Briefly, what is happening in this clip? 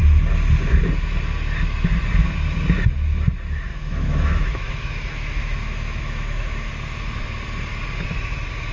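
Steady drone of a light aircraft's piston engine and propeller, heard inside the cabin in flight.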